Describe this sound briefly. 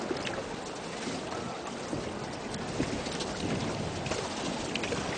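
Sea water lapping against a jet ski's hull, with small splashes ticking here and there, and wind on the microphone.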